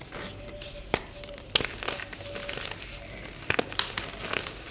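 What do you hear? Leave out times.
Dyed, reformed gym chalk being crushed and crumbled: a dense, dry crackle full of small crunches.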